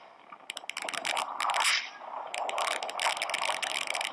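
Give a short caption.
Crackly, distorted phone-recorded sound from a ship at sea.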